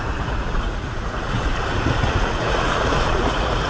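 Sea waves washing and splashing against the rocks and concrete blocks of a breakwater, with wind rumbling on the microphone.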